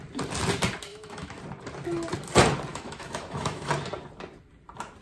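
Crinkly plastic snack bag being handled, a quick run of crackles and rustles that is loudest near the middle.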